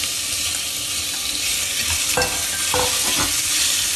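Pieces of marinated red tilapia fillet sizzling in hot oil with ginger in a stainless steel pot as they are stirred, a steady frying hiss. A few knocks of the stirring utensil against the pot ring out, the loudest about two and a half seconds in.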